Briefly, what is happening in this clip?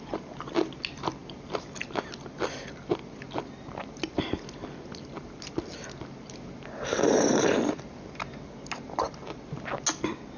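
Eating raw blue swimming crab up close: many small clicks and cracks as the crab shell is bitten and picked apart.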